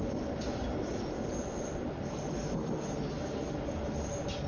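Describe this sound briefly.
Interior of a Hamburg S-Bahn class 472 electric train car running at speed: a steady rumble of wheels on rail with faint high wheel squeal and a few sharp clicks.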